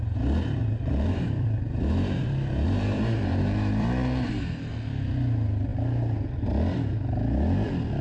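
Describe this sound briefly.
Yamaha Raptor 700 ATV's single-cylinder four-stroke engine running under way, its revs rising and falling again and again as the throttle is worked, with some clatter over bumps.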